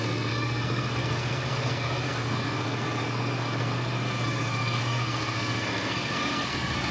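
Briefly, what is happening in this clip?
Honda VTR1000 SP-2's 90-degree V-twin engine idling steadily.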